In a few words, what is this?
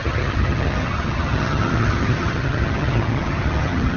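wind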